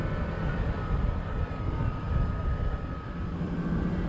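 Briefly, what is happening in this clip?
Open-top double-decker bus driving along, heard from its open upper deck: a steady engine and drivetrain drone with a constant high whine, under heavy wind buffeting on the microphone.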